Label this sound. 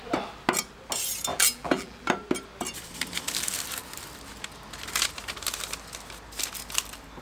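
cleaver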